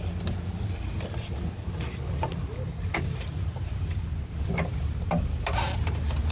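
A few light clicks and knocks as the ABS module is handled and seated in its mount. Under them runs a steady low rumble.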